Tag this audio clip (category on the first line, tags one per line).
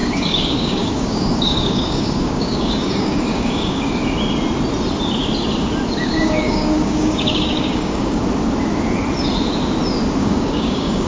Soundscapes > Nature
phenological-recording
data-to-sound
natural-soundscape
weather-data
field-recording
raspberry-pi
Dendrophone
artistic-intervention
modified-soundscape
alice-holt-forest
nature
soundscape
sound-installation